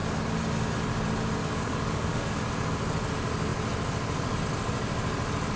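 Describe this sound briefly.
John Deere 4430 tractor's six-cylinder diesel engine running steadily, heard from inside the cab.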